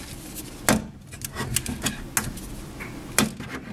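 A few sharp clicks and taps, the loudest three spaced about a second apart, as a handheld remote held on a magnetic clip is handled and wiggled against a thin plastic sheet.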